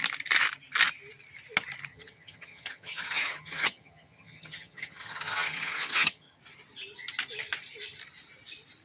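Irregular snipping, scraping and crackling of a knife and hands working on a kithul palm flower cluster, in short bursts with a longer scrape about five seconds in.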